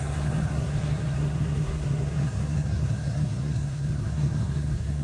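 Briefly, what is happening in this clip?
A Jeep's engine idling steadily, a low even hum.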